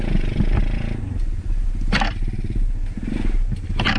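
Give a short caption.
Dirt bike engine running under way.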